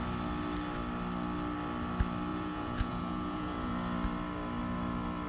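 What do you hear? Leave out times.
American Standard Silver Series heat pump outdoor units running, giving a steady, slightly wavering compressor hum.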